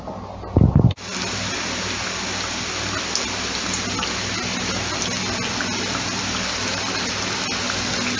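Saltfish fritters frying in hot oil in a pan: a steady sizzling hiss with small scattered pops. A brief loud low thump comes about half a second in, just before the sizzle starts.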